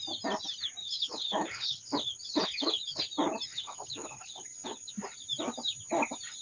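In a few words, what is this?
chicken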